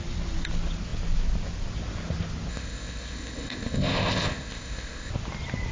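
Horse trotting on a sand arena under a rider: soft hoofbeats on the sand. About three and a half seconds in, a sharp click is followed by a brief breathy rush.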